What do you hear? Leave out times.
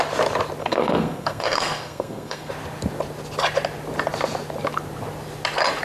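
Plastic lids and cones of a dog puzzle board clattering, clicking and knocking as a dog noses and paws at them to get at the treats underneath, in an irregular stream of small hard knocks.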